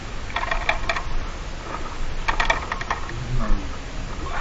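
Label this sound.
fishing reel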